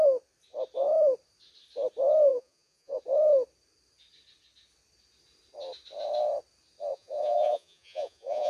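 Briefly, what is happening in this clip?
Spotted doves cooing: a series of short, repeated low coos in phrases.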